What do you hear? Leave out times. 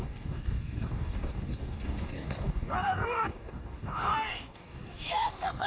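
Wind rushing over a bike-mounted action camera's microphone, with the rumble and rattle of a downhill mountain bike's tyres and frame on a dirt trail.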